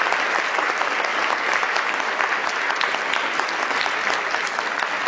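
Audience applauding: a dense patter of many hands clapping, easing off slightly toward the end.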